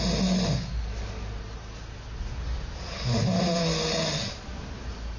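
A sleeping pit bull snoring: two long snores, one at the start and one about three seconds in. Each is a low rumble with a breathy hiss.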